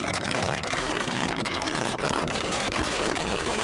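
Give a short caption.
Wind rushing over the microphone of a moving motorcycle at night riding speed, a loud steady noise that buries the engine and road sound.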